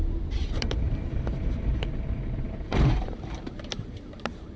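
Low rumble of a car's engine and tyres heard from inside the cabin while driving slowly on a snowy street. About three seconds in there is one loud thump, after which the rumble goes quieter.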